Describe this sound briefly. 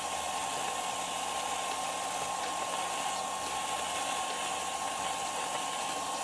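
Laser engraver running as it engraves a wooden blank: a steady whir of moving air from its fans, with a thin steady whine over it.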